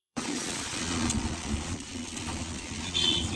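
Steady vehicle and road noise, with a brief high tone about two and a half seconds in.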